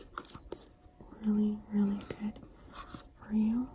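A woman's soft whispered, murmuring voice in short held syllables, with a few light clicks in the first second.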